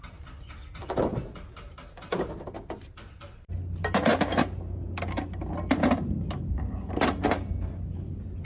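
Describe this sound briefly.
A run of sharp metallic knocks and clinks from tools and parts being worked by hand.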